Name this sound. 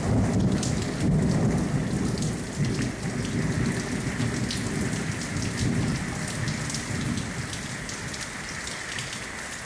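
thunderstorm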